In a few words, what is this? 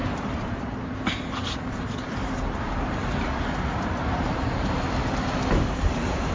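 background noise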